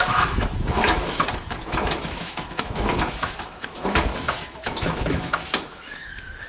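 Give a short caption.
Royal Enfield Classic 500 single-cylinder engine being turned over repeatedly without starting, to pump the fresh oil through after an oil change: a run of uneven mechanical clunks and knocks.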